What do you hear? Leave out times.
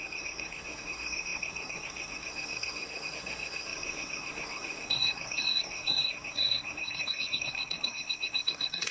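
Insects in a field chirping.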